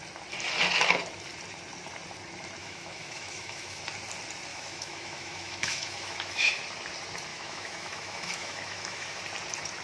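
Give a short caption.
Balls of banana and besan batter deep-frying in hot oil in a kadai: a steady sizzle with scattered crackles.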